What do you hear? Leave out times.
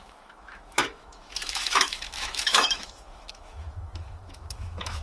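Food and kitchen gear being handled on an aluminium checker-plate box: irregular knocks, clatter and rustling as items are set down and the box is opened.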